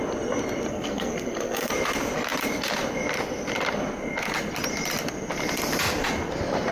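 Handling noise close to the microphone: irregular light clicks and taps, more frequent in the middle of the stretch, as the hand-held camera and a plastic toy blaster are shifted.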